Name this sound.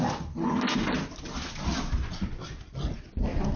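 dog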